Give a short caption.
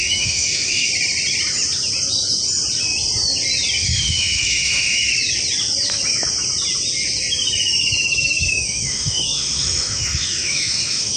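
Steady high-pitched chirring of insects.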